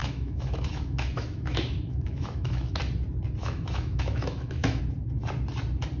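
Deck of cards being shuffled by hand, with many irregular soft clicks and rustles of cards slipping against each other, over a steady low hum.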